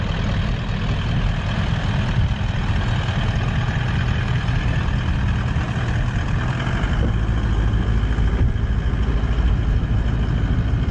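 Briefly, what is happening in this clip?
A four-wheel drive rolling slowly along a dirt road.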